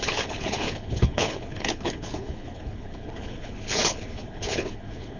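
Foil and plastic trading-card pack wrappers crinkling and rustling as they are handled, with a few soft clicks and a louder rustle about three and a half seconds in.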